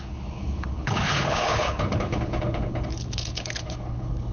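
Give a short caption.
A metal baking sheet is pulled out of the oven and set down on the stovetop, with handling clatter.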